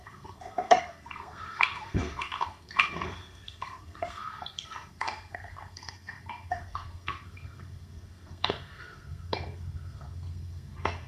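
Dog gnawing and chewing a bone: irregular clicks and crunches of teeth on bone, the sharpest about a second and a half and three seconds in.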